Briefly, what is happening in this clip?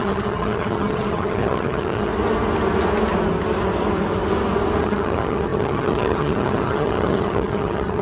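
Honeybee colony humming: a steady, dense buzz of many bees' wings.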